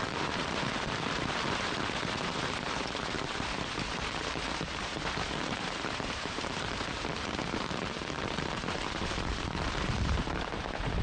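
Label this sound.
rain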